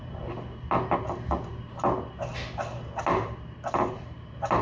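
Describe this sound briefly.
Plastic fidget spinner being flicked by hand.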